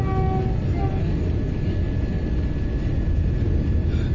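Steady low rumble of the Vande Bharat Express electric train set running at speed, heard from on board. A short pitched tone sounds twice in the first second.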